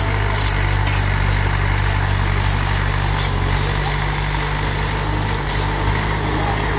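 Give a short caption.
Small crawler bulldozer's diesel engine running steadily as the dozer pushes a load of broken rock and soil, with scattered clinks and rattles.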